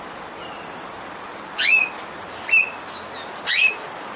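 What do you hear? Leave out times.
Domestic canary calling.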